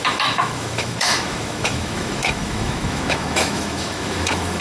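Scattered light clicks and taps at irregular intervals, a small cluster near the start and the loudest about a second in, over a faint low hum.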